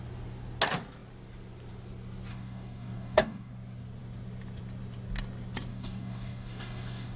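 Microwave oven door latch clicking open: two sharp clicks, about half a second in and again near three and a half seconds in, over a steady low hum.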